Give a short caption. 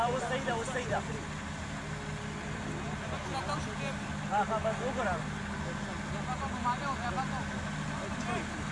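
Distant, indistinct voices of cricket players on the field over a steady low engine hum.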